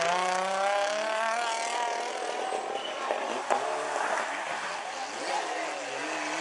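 Rally car engine pulling hard away, its pitch climbing steadily for a couple of seconds before fading into the distance. About three and a half seconds in there is a sharp crack, then a second rally car comes through the bend, its engine rising and falling as the driver works the throttle.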